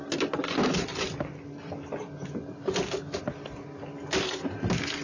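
Fish being handled and dropped into plastic boxes: irregular knocks and clatters against a plastic tub and cooler. A steady low hum runs underneath.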